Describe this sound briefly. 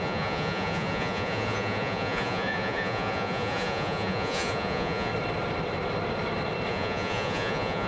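Two Pacific National 81 class diesel-electric locomotives, each with an EMD two-stroke V16 engine, run past.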